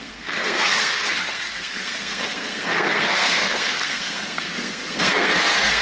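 Sea waves breaking on the shore: three rushes of surf in turn, each starting suddenly and fading before the next.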